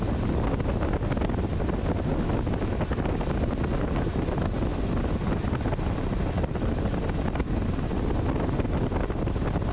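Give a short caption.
Steady wind rushing over the microphone of a motorcycle riding at speed, without a break.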